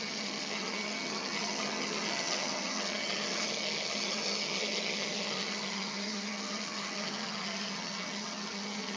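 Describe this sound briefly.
Kirby upright vacuum cleaner running steadily while pushed back and forth over thick carpet, a steady motor hum under the rush of suction air.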